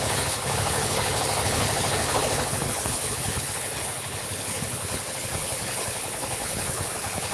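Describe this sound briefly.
Engine-driven band sawmill running steadily while its blade saws teak logs into boards.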